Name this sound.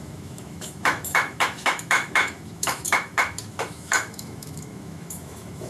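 hammer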